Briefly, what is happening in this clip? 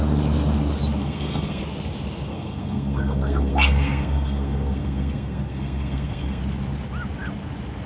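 Short, high rising peeps from a Canada goose gosling, heard now and then, over a steady low drone.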